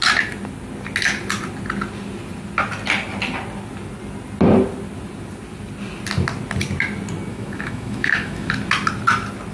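Eggs being cracked into a ceramic bowl: scattered light clicks and taps of shell, with one louder knock a little before halfway.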